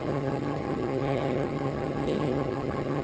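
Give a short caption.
Electric potter's wheel motor running with a steady hum as the clay pot spins under the potter's hands.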